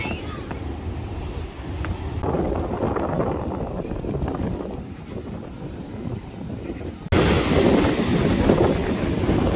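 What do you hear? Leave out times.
Ocean waves breaking on a sandy beach, heard as a steady rushing noise with wind buffeting the microphone.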